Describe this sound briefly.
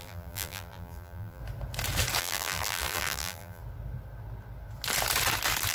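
Small clear plastic packets of diamond-painting drills crinkling as they are handled, in three spells with short pauses between.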